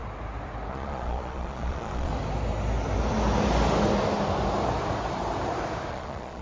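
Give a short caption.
Heavy vehicles passing on the highway.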